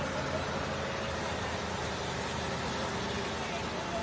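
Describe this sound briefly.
Heavy diesel trucks and a long multi-axle heavy-haul trailer rolling slowly past, engines running steadily with a faint whine.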